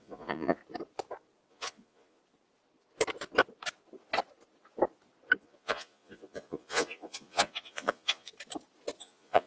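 Metal clinks and sharp clicks as a lathe spindle is slid through its bronze headstock bearings and its belt pulley is handled. There is a cluster of clinks at the start, a short lull, then a long run of quick clicks and taps.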